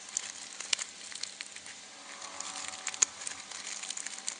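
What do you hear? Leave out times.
Plastic packaging crinkling and rustling as small machine accessories are unwrapped by hand, with scattered light clicks and taps of the parts being handled.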